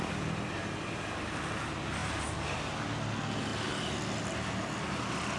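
Steady road traffic: the low engine rumble of a coach moving off with cars and a motorcycle around it.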